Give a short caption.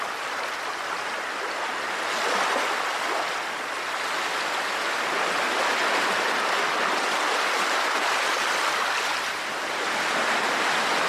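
Small sea waves washing in on a rocky, tidal shore.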